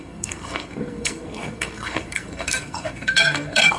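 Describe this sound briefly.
Close-up eating sounds: wet chewing of black-bean-sauce noodles and bites into a fried egg roll, with irregular clicks and clatter of chopsticks against a plate.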